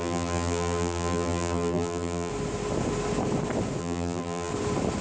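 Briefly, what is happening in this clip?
A water taxi's engine running under way: a steady drone over a rushing noise, with several steady whining tones.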